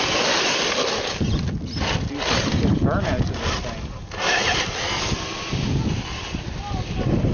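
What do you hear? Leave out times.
Traxxas TRX-4 RC crawler driven fast over a gravel driveway on a 3S LiPo.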